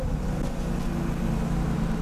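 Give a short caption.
Supercharged BMW M3 engine and exhaust heard from inside the cabin while driving: the engine note climbs under acceleration and falls back at each gear change, several times, and holds steady in between.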